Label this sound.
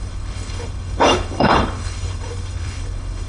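steel tubing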